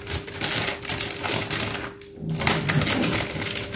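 Scissors snipping open a plastic packet of sooji (semolina): a quick run of sharp clicks, with a short pause about two seconds in.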